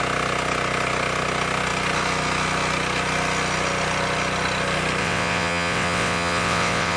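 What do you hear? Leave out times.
Small gas engine of a log splitter catching and running on its first start after sitting all winter.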